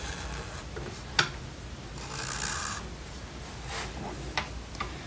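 Regular-size black Sharpie marker drawn along lines on mixed media sketchbook paper: faint scratchy rubbing strokes. A sharp click comes about a second in, and two lighter clicks come near the end.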